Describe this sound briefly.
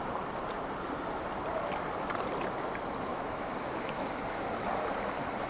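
Fast, shallow stream rushing over rocks, a steady rush of water.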